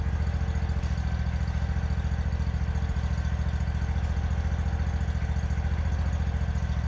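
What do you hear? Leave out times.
Riding lawn mower's engine idling steadily, with an even, unbroken hum.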